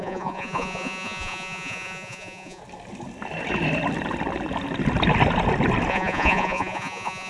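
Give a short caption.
Scuba breathing through a regulator underwater.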